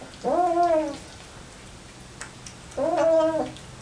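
Siamese cat meowing twice while eating, with its mouth full: a call that rises then falls about half a second in, and a second call about three seconds in, with faint clicks between.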